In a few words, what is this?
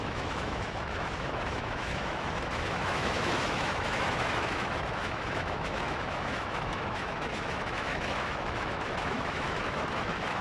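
car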